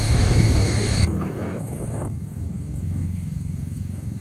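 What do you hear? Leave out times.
Kawasaki W800 parallel-twin motorcycle engine running steadily while riding.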